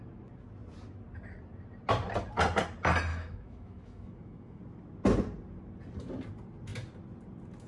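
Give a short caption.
Dishes and kitchenware being handled and set down on a countertop: scattered clinks and knocks, some with a brief ringing note.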